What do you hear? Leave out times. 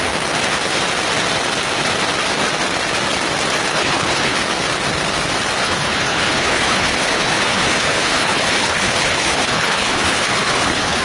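Heavy rain pouring down in a storm, a steady even hiss of rain on surfaces.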